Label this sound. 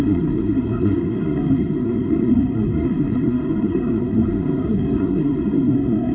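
train horn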